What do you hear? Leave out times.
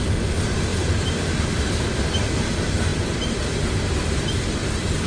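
CSX freight train's coal hopper cars rolling past close by: a steady rumble of steel wheels on the rails.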